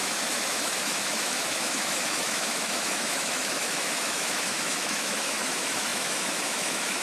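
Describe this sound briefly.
Small forest brook rushing and splashing down a series of little rocky steps.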